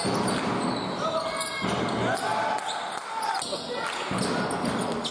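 Live basketball game in a sports hall: a basketball bouncing on the hardwood court amid players' voices calling out, with the hall's echo.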